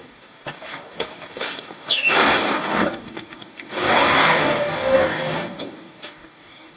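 Kitchen oven door pulled open with a sharp metallic clank and brief ring about two seconds in. The metal oven rack then slides out with a scrape lasting a second or two, with small clicks of handling around it.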